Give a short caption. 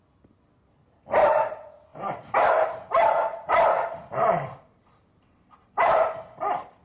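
A dog barking.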